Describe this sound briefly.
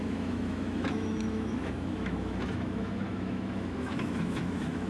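Caterpillar 330C excavator's diesel engine running under load as it digs, with scattered clanks and rattles of rock against the steel bucket.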